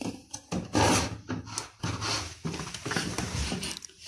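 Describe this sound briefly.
Candy CS 105 TXT R washing machine drum turning in short bouts with pauses between, the wet laundry inside tumbling with thuds and rustles over a low motor hum.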